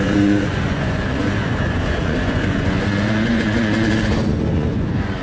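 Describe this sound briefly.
Sherco 300 two-stroke supermoto engine under way at speed.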